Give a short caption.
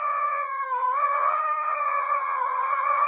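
Husky howling.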